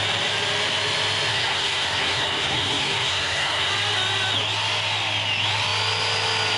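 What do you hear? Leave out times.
Electric chainsaw cutting through a tree branch, a loud steady whine.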